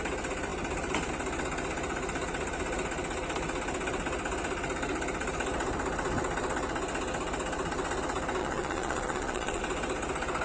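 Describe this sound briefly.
Tractor's diesel engine running steadily with a fast, even knock, driving the PTO shaft that winds a rope to pull a submersible pump's pipe up out of a borewell.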